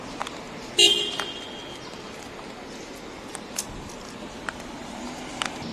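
Steady outdoor background on a footpath with a few light clicks spread through, and one brief, loud higher-pitched tone about a second in.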